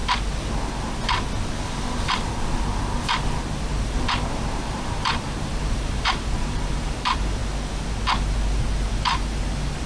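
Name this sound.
clock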